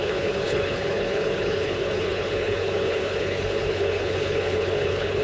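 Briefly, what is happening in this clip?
A vehicle engine running steadily at idle.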